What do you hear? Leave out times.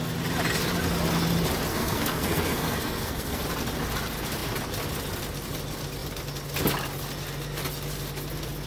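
An old motorhome's engine running steadily while driving, heard from inside the cab.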